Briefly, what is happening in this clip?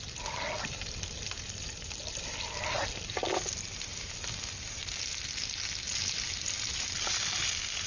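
Vegetables sizzling in a grill pan over an open wood fire, with a few sharp knocks of a knife cutting zucchini on a wooden board.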